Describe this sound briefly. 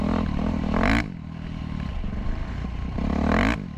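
Off-road dirt bike engine running steadily as it is ridden, its revs rising and falling with the throttle. A few short, loud rushes of noise break in, mostly in the first two-thirds.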